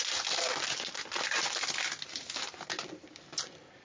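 A trading card pack's wrapper crinkling and tearing as it is pulled open by hand: a dense run of crackles that thins out about three seconds in.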